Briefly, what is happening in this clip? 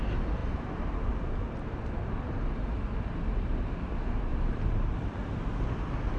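City street ambience: a steady rumble of road traffic with no single event standing out.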